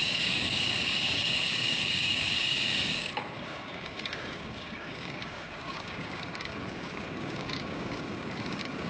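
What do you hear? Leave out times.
Wind rushing over the camera microphone and tyre noise from a road bike on the move.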